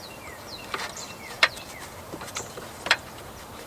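Hands pushing foam padding into a truck door frame: soft rustling and a few sharp clicks, the loudest two about a second and a half apart near the middle and end. Birds chirp faintly in the background.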